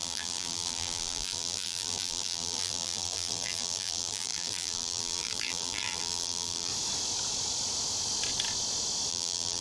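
Aerosol can of camouflage spray paint hissing in about ten short quick bursts, roughly three a second, as paint is sprayed through a cardboard stencil, followed by a few light clicks. A steady chorus of insects runs underneath.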